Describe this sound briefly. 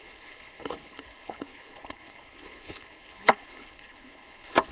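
Chicken pieces frying in butter in a wide pan.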